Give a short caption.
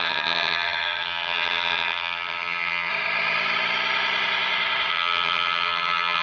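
Radio-controlled model Caterpillar D9 bulldozer driving on crushed stone: a steady mechanical drive whine whose pitch rises and falls as it moves and pushes the gravel.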